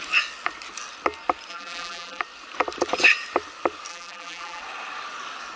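Ropes-course gear, ropes and hanging tyres knocking and clicking irregularly as a climber hops across the tyre obstacle with both feet, over a steady background hiss. The knocks stop about four seconds in.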